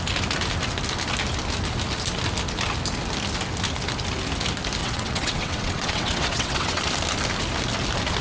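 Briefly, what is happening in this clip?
Steady rain: an even hiss of falling rain, mixed with the ticks of single drops.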